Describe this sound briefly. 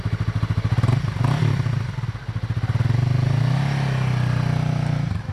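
Honda CBR150R's single-cylinder engine running just after being started, revved several times with the throttle so its pitch rises and falls between spells of idle.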